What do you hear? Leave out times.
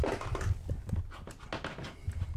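Plastic screwdriver bit case being handled and opened: a soft rustle.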